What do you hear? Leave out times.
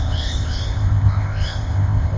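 Small animals calling by a pond.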